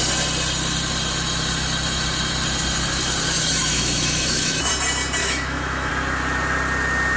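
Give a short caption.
Engine-driven asphalt floor saw running and cutting.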